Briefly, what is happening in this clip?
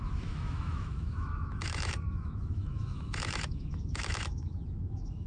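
Sony A7III camera shutter firing in four short rapid-fire bursts, over crows cawing and a steady low rumble.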